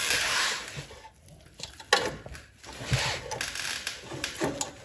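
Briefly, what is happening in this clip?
Snowblower carburetor being handled and fitted by hand onto the engine's intake: scattered light clicks and taps of metal parts.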